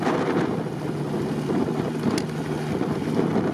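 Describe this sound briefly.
A ZAZ Zaporozhets off-road car's engine held at steady high revs in deep swamp mud.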